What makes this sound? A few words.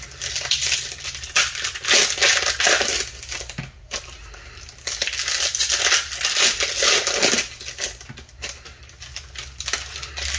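card pack wrapper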